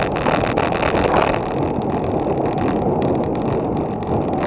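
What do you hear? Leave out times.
Wind rushing over an action camera's microphone on a moving road bicycle, with the bike's tyres running on the path.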